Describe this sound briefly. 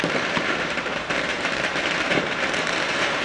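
A long string of Chinese firecrackers going off in a continuous, rapid crackle of bangs.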